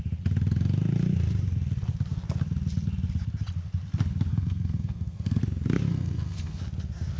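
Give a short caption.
Off-road dirt bike engine running and revving under load as the bike rides over rough ground, with clattering and scraping from the bike.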